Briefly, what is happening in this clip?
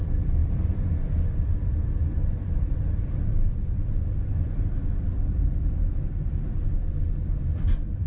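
Steady engine and road rumble inside a Mercedes-Benz Sprinter van's cab as it drives slowly through town.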